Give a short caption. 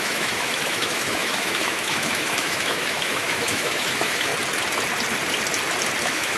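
Steady rain falling: an even hiss with many single drops ticking through it.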